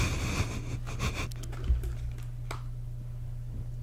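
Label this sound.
human voice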